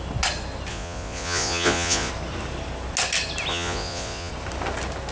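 A few sharp knocks and clicks of sail hardware and line against the mast and deck of a small trimaran while its mainsail is being hoisted and handled. The loudest knock comes a little past three seconds in.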